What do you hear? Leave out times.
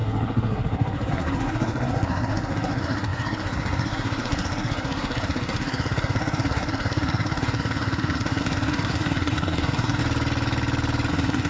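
Small motorized bangka's engine running steadily under way.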